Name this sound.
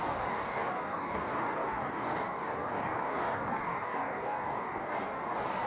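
bicycle riding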